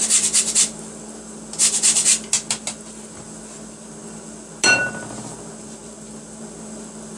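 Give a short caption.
Orange peel being zested on a fine metal grater.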